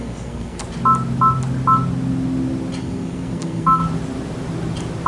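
Brother Dream Machine embroidery machine's touchscreen beeping as its size buttons are tapped with a stylus: six short two-tone beeps, unevenly spaced, each one confirming a press that steps the design a little larger.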